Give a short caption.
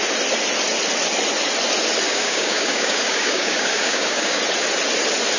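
A small stream rushing steadily over a shallow rocky cascade into a pool.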